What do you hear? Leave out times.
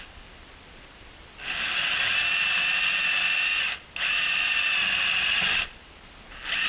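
Hitachi DS12DVF3 cordless drill with a twist bit boring through the plastic glove-box panel of a Sea-Doo.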